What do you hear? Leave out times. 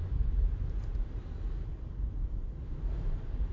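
Low, steady rumble of a car driving slowly in circles on wet tarmac, engine and tyre noise heard from inside the cabin.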